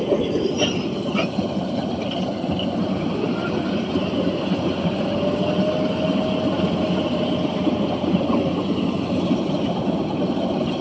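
An engine running steadily, heard as a constant drone. A faint whine drifts up a little in the middle and then fades out, and there are a few light clicks about half a second in.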